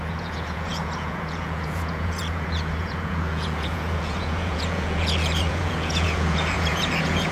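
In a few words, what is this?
bird flock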